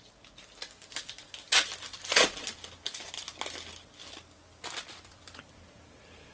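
Foil trading-card pack being torn open and its wrapper crinkled by hand: a run of irregular crinkles and rips, loudest about one and a half seconds in, dying away just over halfway through.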